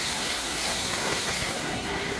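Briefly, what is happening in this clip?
Dozens of small fountain jets splashing into a shallow pool, a steady rush of falling water.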